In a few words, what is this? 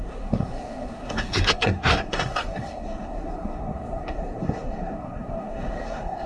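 bed frame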